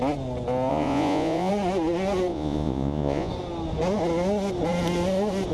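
2011 KTM 150 XC two-stroke single-cylinder dirt bike engine under riding load, its pitch rising and dropping back several times as it revs through the lap.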